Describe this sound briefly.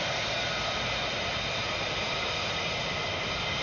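Single Pratt & Whitney F135 turbofan of an F-35A fighter running on the ground: a loud, steady rush with several high whine tones that slowly fall in pitch.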